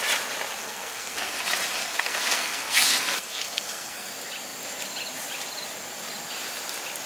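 A few brief rustles of tent fabric and steps on grass, the loudest about three seconds in, over a faint steady high insect tone.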